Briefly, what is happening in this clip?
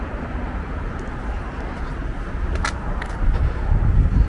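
Outdoor rooftop ambience: a steady low rumble of distant town traffic and wind on the microphone.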